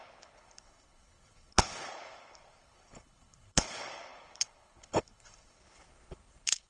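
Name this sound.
pistol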